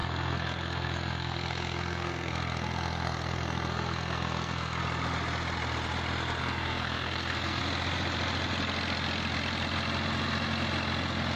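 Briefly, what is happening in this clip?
Massey Ferguson 240 tractor's three-cylinder diesel engine running steadily under load while it drags a plank leveller through a flooded rice field.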